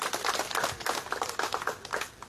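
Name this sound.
applause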